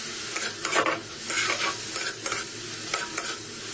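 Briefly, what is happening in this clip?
A metal spatula stirring grated carrots in ghee in a metal kadai, with irregular scrapes and taps against the pan over a faint sizzle. This is the stage where the carrots' extra water is being cooked off.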